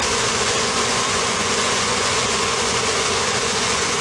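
Steady buzzing of a honeybee colony in an opened hive box.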